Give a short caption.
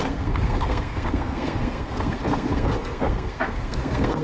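A Transition Sentinel mountain bike being ridden along a dirt trail: wind rushing over the microphone, tyres rolling and the bike rattling with scattered knocks.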